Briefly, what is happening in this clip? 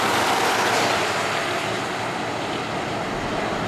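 Road train (a rigid truck hauling three trailers) passing at highway speed.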